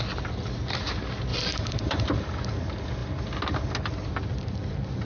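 Steady low rumble inside a van's cab, with a few sharp clicks and knocks as a phone camera is handled and shifted about; two knocks come close together about two seconds in.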